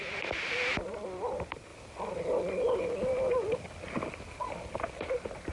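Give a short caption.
Patterdale terrier pup whining in long, wavering drawn-out tones while working a brush pile after quarry, with sharp snaps and cracks of dry sticks scattered through it.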